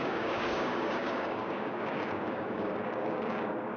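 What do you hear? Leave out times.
Jet engines of a formation of Blue Angels F/A-18s flying overhead: a loud, steady roar.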